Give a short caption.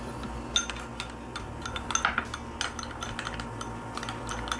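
A metal spoon clinking and scraping against a small plate while mayonnaise and tomato ketchup are stirred together.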